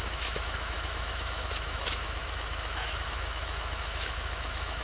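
A vehicle engine idling steadily, a low, even rumble, with a few faint clicks over it.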